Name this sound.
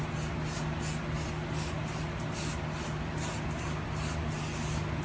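spray can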